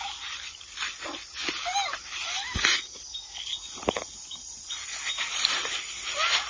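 Monkey giving a short squeak about two seconds in, amid scattered clicks and rustling and a faint hiss of outdoor background.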